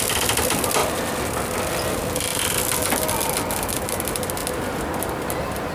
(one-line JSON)
{"title": "Puerto Olímpico de Barcelona, Barcelona, Catalunya, Spain - Boats in the marina", "date": "2014-12-07 15:33:00", "description": "Boats pulling at their moorings, squeaking, creaking, and squealing.", "latitude": "41.39", "longitude": "2.20", "altitude": "6", "timezone": "Europe/Madrid"}